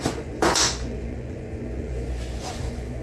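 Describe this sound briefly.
Handling noise as a plastic food container and dog bowl are picked up and carried: a run of light clicks and knocks.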